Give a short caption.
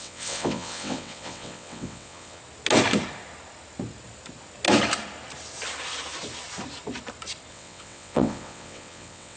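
Hammer blows nailing roofing onto a wooden coop roof.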